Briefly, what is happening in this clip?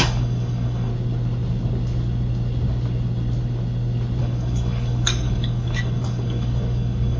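A few sharp clinks of a small metal spoon against the pastries and baking tray as jam is spooned in.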